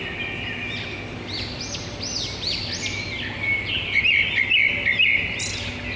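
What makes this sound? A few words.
bird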